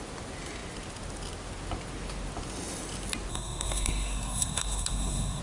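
Handling of a plastic model-kit sprue: quiet rustle with a few sharp plastic clicks, the loudest about three and a half and five seconds in.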